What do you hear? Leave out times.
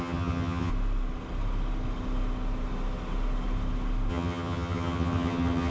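Farm tractor's diesel engine running steadily at road speed, heard from inside the cab, with a constant hum over a low rumble and road noise.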